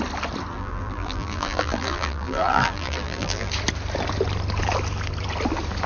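A hooked trout splashing at the lake surface and water sloshing as a landing net is worked in the shallows, with scattered clicks and knocks of tackle handling. A brief rising sound about two and a half seconds in stands out above the rest.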